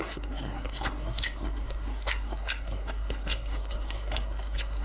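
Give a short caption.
Close-miked eating of noodles in spicy broth.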